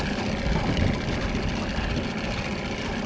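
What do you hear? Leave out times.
Fishing boat's motor running steadily at trolling speed, a low rumble.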